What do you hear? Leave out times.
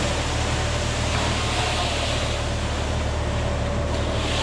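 Concrete mixer truck's diesel engine running steadily, with a steady rushing noise over it.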